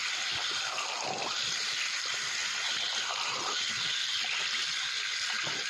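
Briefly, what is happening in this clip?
Water spraying from a garden hose nozzle and splattering onto an animal's coat and the wet gravel ground: a steady hiss with irregular splashes.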